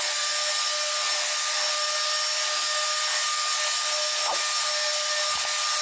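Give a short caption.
Electrolux Ergorapido cordless stick vacuum running on its replacement lithium-ion battery pack, a steady motor whine with airy suction hiss as it sweeps up sawdust.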